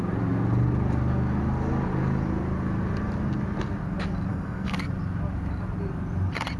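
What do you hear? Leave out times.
A motor vehicle engine running steadily with a low hum.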